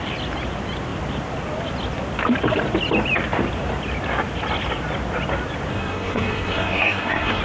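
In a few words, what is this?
water splashing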